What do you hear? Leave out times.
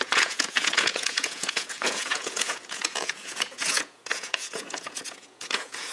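Hands folding and creasing a sheet of camouflage-printed origami paper.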